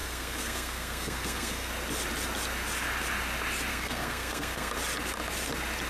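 Camcorder handling noise: scattered light clicks and rubbing from hands on the camera as it pans, over a steady low hum.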